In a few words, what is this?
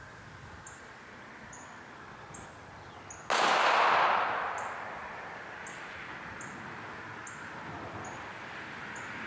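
pistol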